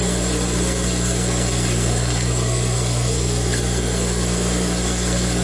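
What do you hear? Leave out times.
Large fabric scissors snipping through cloth, a few faint cuts scattered over a steady electrical hum.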